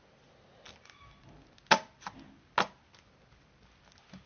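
Two sharp taps a little under a second apart, with a few fainter ticks, as a small plastic bottle is shaken and tipped out by hand.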